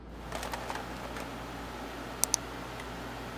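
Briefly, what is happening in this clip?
Hands rubbing a taped-down wood board, a few short scratchy sounds.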